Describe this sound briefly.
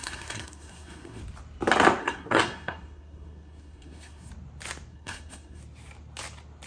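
A deck of tarot cards being shuffled by hand.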